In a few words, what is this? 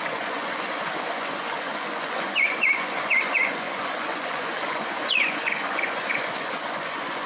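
nightingale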